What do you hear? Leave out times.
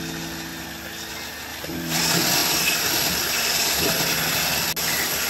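Electric hand mixer running, its wire beaters whisking mascarpone cream and powdered sugar in a glass bowl.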